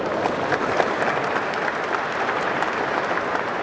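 Audience applauding steadily: many hands clapping at once.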